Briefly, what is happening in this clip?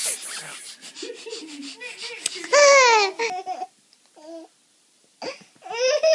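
A one-year-old baby laughing in repeated bursts of belly laughs and giggles.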